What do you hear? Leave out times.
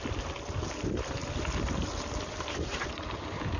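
Wind buffeting the microphone and the bicycle's tyres rumbling over a rough dirt path.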